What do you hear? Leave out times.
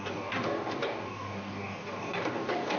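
Electric dough mixer kneading bun dough.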